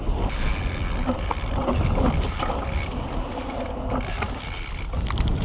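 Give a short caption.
Mountain bike ridden fast down a rocky forest trail: a steady rush of wind on the camera's microphone and tyres rolling over rock and dirt, with frequent sharp knocks and rattles as the bike hits bumps.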